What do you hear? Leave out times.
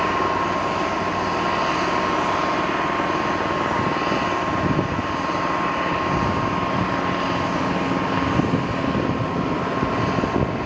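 De Havilland Canada Dash 8-200's Pratt & Whitney Canada PW123 turboprops running at ground idle: a steady high whine over a broad propeller and engine rush.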